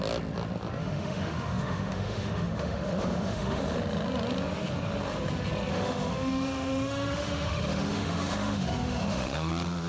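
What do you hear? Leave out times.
Quad bike and small motorbike engines running and revving.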